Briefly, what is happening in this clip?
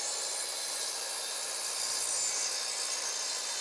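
Mid-1960s Craftsman 7½-inch circular saw running and ripping through a board.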